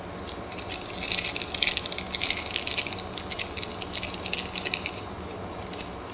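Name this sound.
plastic bag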